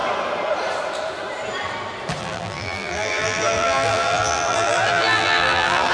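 Futsal ball being kicked on a wooden indoor court, with a couple of sharp strikes, the clearest a little over two seconds in, under steady calling and chatter from players and spectators echoing in the sports hall.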